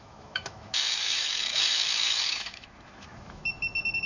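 Heavy-duty zip ties being ratcheted tight around an air-spring bag to compress it. After a few clicks there is one long zipping pull lasting almost two seconds, then a quick series of short ratcheting pulls near the end.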